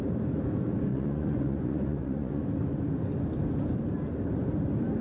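Steady low drone inside the passenger cabin of a Boeing 737-300 climbing out after takeoff: its CFM56-3 turbofan engines and the rushing airflow, heard from a window seat over the wing.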